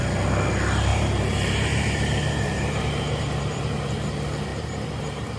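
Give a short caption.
A motor vehicle's engine running off-screen.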